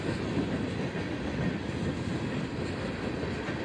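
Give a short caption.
Freight train cars rolling past at close range: a steady rumble of steel wheels on the rails.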